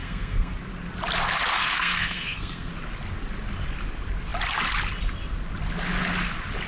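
Small waves on calm water lapping at a pebble shore: faint soft washes of water over the stones, one about half a second in and two more around four and a half and five and a half seconds in.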